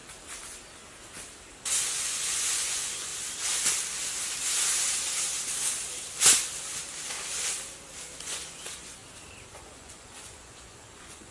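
Dry thatch grass rustling and scraping as a woven thatch panel is handled and pushed up onto a roof frame. The rustling starts about two seconds in and dies down after about eight seconds, with one sharp crack near the middle.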